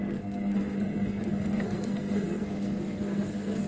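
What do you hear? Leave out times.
Carlo Cracco MasterPro multifunction cooking robot running a heat-and-stir program at 120° on its slowest stirring speed: a steady motor hum with a strong low tone, with scattered light crackles from the potatoes cooking in the bowl.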